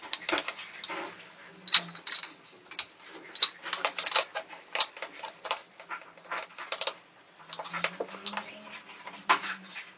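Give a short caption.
Hand tools scraping and knocking against the brick wall of a fireplace: irregular scrapes, taps and clicks.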